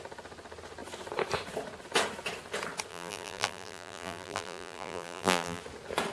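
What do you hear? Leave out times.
Kittens playing on a wooden floor and in a cardboard box.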